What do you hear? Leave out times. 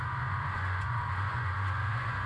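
A 360 sprint car's V8 engine running hard at racing speed, heard from the cockpit. Loud and steady, with small shifts in pitch through the laps.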